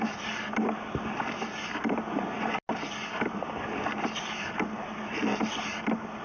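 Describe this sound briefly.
Sewer inspection camera's push cable being pulled back out of the drain line.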